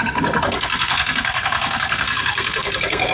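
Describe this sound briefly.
Boat engine running steadily, a continuous mechanical drone.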